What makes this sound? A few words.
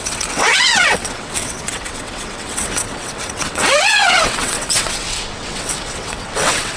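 animal call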